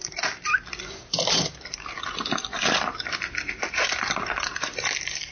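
Clear plastic packing tape and cardboard wrapping crinkling and crackling as hands work at a small taped package, with one sharp, louder snap about one and a half seconds in.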